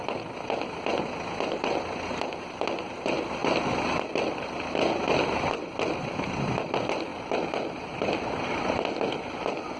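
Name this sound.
firecracker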